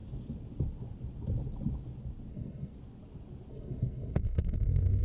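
Low rumbling noise on a canoe-mounted camera's microphone, with two sharp knocks close together about four and a half seconds in.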